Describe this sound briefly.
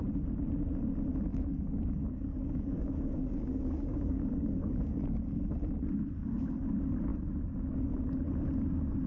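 Mountain bike riding down a trail: steady rushing tyre and wind noise on the microphone.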